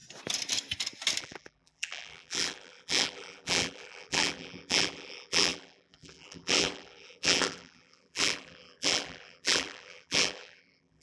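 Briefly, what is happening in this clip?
Scattered rustling and handling noise.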